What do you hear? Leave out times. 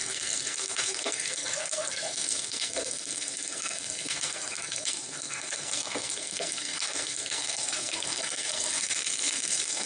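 Chicken pieces sizzling in a nonstick wok as they are stir-fried, with frequent sharp clicks and scrapes of the spatulas against the pan.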